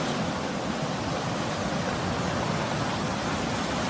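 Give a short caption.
Sea waves breaking and washing up the shore.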